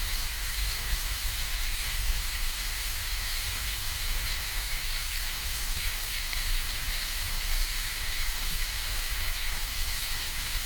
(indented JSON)
{
  "title": "Ave., Seattle, WA, USA - Living History (Underground Tour 6)",
  "date": "2014-11-12 11:55:00",
  "description": "Hissing from old pipeworks and valves, still operational. \"Bill Speidel's Underground Tour\" with tour guide Patti A. Stereo mic (Audio-Technica, AT-822), recorded via Sony MD (MZ-NF810).",
  "latitude": "47.60",
  "longitude": "-122.33",
  "altitude": "30",
  "timezone": "America/Los_Angeles"
}